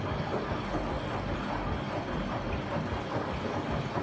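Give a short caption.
LG front-loading washing machine in its wash cycle: the drum turning with soapy water sloshing inside and the motor running, a steady noise throughout.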